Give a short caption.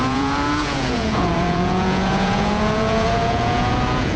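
Reliant 750cc OHV four-cylinder engine of a small historic sports racing car at full throttle, heard from the cockpit.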